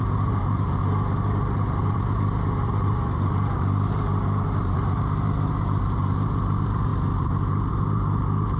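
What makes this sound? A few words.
tractor engine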